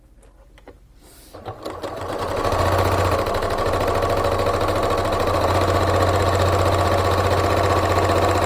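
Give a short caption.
Sewing machine quilting a straight line through fabric and cotton batting.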